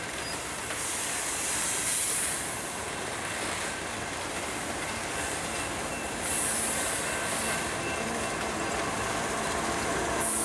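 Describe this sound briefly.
Loaded double-stack intermodal train rolling past: steel wheels running on the rail, with high-pitched wheel squeal coming and going several times.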